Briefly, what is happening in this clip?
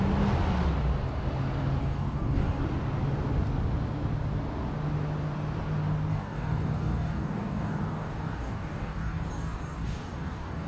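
Steady low hum of a large idling vehicle, with a couple of held low tones that shift in pitch now and then over a bed of traffic-like noise.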